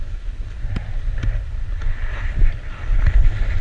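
Skis hissing and scraping over snow as the skier slides downhill, with wind rumbling on the action camera's microphone. A few sharp clicks and knocks come through, and the snow hiss grows stronger in the second half.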